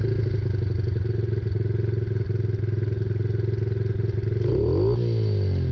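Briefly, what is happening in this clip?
Honda XR70 single-cylinder four-stroke engine, fitted with an 88cc big bore kit, idling steadily and blipped briefly a few times.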